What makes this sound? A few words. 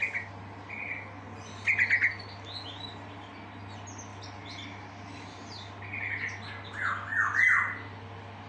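bulbul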